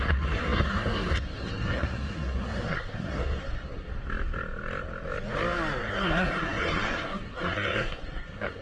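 Motocross bike engines revving up and down in pitch as the riders accelerate and ease off through the corners, over heavy wind rumble on the helmet-mounted camera.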